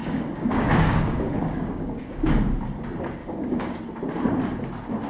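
Footsteps of people walking over loose wooden planks laid on a tunnel floor: irregular knocks and thuds, with a heavier thump about two and a half seconds in.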